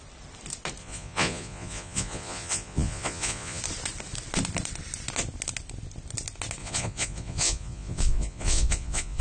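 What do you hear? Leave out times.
A hatchet striking kindling on a wooden chopping block.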